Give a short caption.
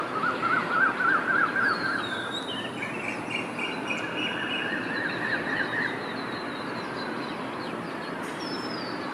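Several wild birds calling over a faint steady outdoor hiss.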